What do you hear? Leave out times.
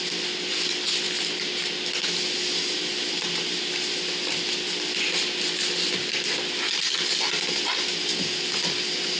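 Small plastic clicks and scrapes as fingers pry and work the auto-darkening filter cartridge loose from a MetalMan welding helmet's shell.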